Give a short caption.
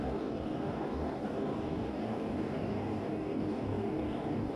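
Kitchen blowtorch flame running with a steady rushing hiss as it scorches marshmallow meringue.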